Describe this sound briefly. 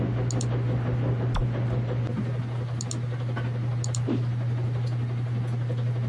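A steady low hum with scattered sharp clicks and taps, some in quick pairs.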